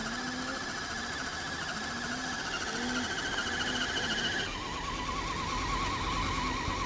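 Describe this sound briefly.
Axial Honcho RC crawler's electric motor and geared drivetrain whining under throttle as its wheels spin in the dirt.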